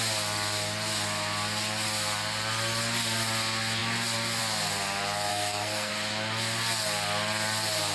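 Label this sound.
motor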